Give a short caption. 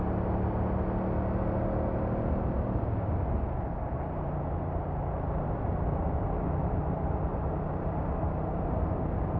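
Car driving along a road: steady road and tyre noise under a low engine hum.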